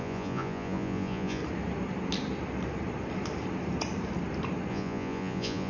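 A person chewing a mouthful of rice and chicken liver, with scattered short, sharp wet mouth clicks and smacks over a steady low hum.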